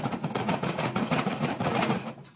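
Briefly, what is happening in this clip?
Popcorn kernels rattling and sizzling in hot oil in a lidded steel pot as the pot is shaken on the stove.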